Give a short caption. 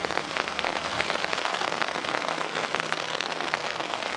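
Heavy rain falling steadily on wet pavement and road: a dense, even hiss of drops with no letup.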